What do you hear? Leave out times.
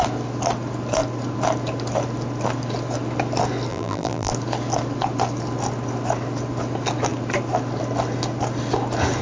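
Close-miked chewing of dried squid mouths.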